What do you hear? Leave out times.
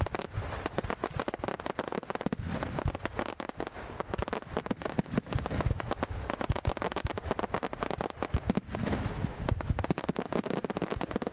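Aerial fireworks display: a dense, continuous barrage of shell bursts, bangs and crackling with no pause.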